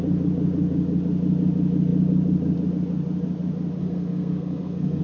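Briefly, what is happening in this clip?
Volvo S60R's turbocharged five-cylinder engine idling with a loud, throaty exhaust note through a Dynomax Bullet resonator and no muffler, heard from inside the cabin.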